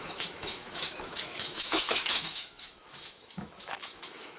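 Whippets and a cat scuffling over a toy on a laminate floor: quick clicks and scrabbling, loudest about two seconds in, quieter after.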